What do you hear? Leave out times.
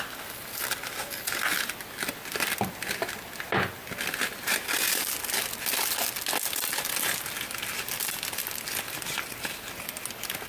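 Scissors snipping open rubber balloons filled with small foam beads, with crinkling and tearing of the balloon rubber and scattered clicks as beads spill out.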